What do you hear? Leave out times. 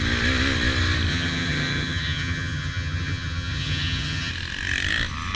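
Dirt bike engine under race load, its revs climbing and dropping again and again as the rider works the throttle through the gears.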